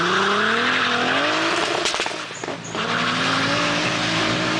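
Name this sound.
car engine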